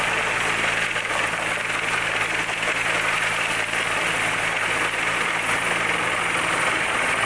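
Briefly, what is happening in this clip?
Helicopter flying with a sling load on a long line.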